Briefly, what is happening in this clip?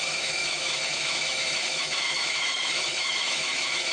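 Rikon 10-305 benchtop bandsaw running a 3/16-inch, 4 TPI skip-tooth blade, cutting steadily through a thick wooden blank: an even sawing hiss with a steady high whine.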